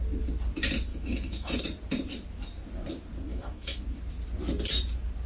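Adjustable wrenches clicking and clinking against the metal fittings of a gasoline stove's vaporizer assembly as it is tightened. The clicks are scattered and light, with one sharper metallic click about four and a half seconds in.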